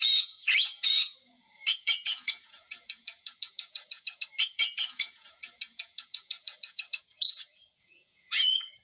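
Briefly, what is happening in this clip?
White-rumped shama (murai batu) singing in long runs of rapid, evenly repeated high notes.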